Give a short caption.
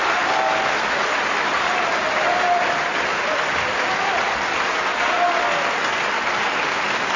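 Theatre audience applauding a ballet dancer's bow, with voices calling out over the clapping.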